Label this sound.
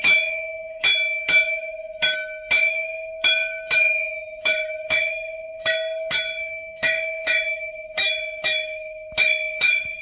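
bell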